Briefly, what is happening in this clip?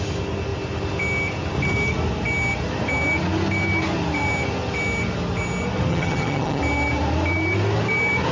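Concrete mixer truck backing up.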